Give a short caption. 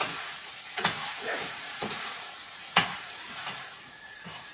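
A cooking utensil clacking and scraping against a frying pan as ground pork, beans and potatoes are stirred.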